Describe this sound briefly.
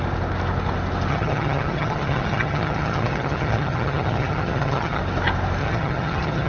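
The McCormick 434's 2.5-litre four-cylinder diesel engine running steadily.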